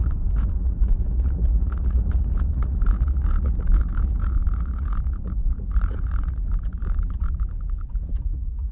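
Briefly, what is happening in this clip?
Car engine and tyre noise heard from inside the cabin while driving: a steady low rumble, with stretches of road hiss and a few brief knocks.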